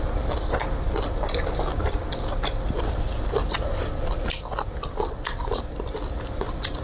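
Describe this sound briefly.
Close-miked eating of crisp fried Mozambique tilapia (ikan mujair) and rice by hand: irregular chewing with many short crunches and mouth clicks.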